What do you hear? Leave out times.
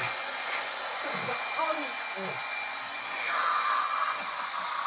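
Handheld electric blower running steadily.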